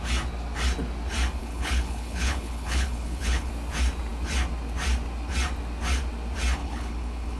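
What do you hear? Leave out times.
Teknic ClearPath SDHP servo motor running a repeated motion test.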